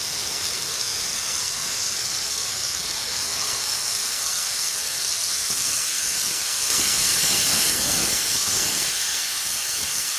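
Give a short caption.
Steam hissing steadily as it vents from a two-cylinder steam towing winch, with no beat of the engine running.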